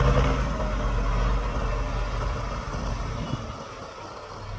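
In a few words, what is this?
diesel engine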